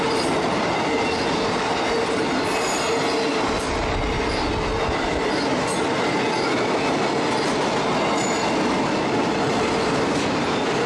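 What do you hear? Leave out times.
Double-stack container freight train passing close by at speed: a loud, steady rolling rumble and rattle of wheels on rail and well cars, with a steady tone running through it.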